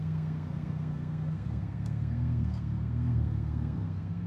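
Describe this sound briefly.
Ferrari Roma's twin-turbo V8 idling.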